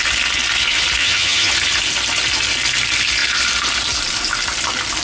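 Breaded chicken breasts and basa fish fillets sizzling steadily in hot frying oil, with scattered small crackles.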